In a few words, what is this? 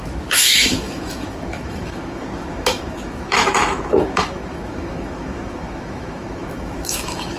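soda bottle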